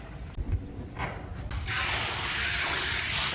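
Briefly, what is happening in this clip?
Dry rice poured from a metal bowl into water in a large steel wok.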